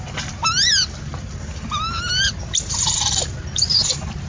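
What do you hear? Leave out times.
Infant macaque squealing and screaming again and again in short, high-pitched cries that come in quick runs with brief gaps.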